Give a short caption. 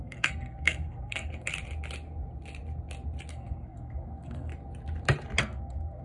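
Crab leg shells cracking and snapping as they are broken open and pulled apart by hand.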